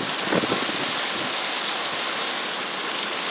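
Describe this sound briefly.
Heavy rain falling steadily, with water pouring from a roof drain spout: a tropical-storm downpour.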